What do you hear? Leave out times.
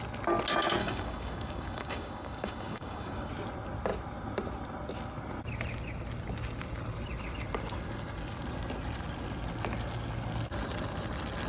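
Egg masala gravy quietly simmering in a pan.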